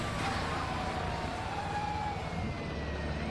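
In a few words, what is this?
siren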